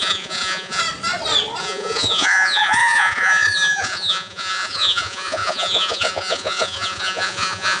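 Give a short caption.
Chickens clucking and a rooster crowing. Short high calls come all through, with a few longer, fuller calls.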